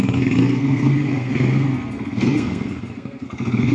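Small motorcycle's engine running as it is ridden off at low speed. The engine note dips about three seconds in and picks up again near the end.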